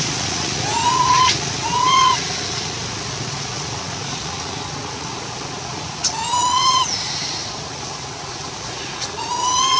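Infant macaque crying: four short, thin coos that rise slightly in pitch, two close together near the start, one in the middle and one near the end.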